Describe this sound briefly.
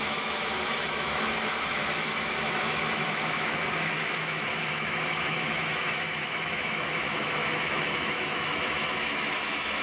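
Dornier 228 twin-turboprop taxiing, its two Garrett TPE331 engines and propellers running at low power as a steady drone of many tones over a hiss.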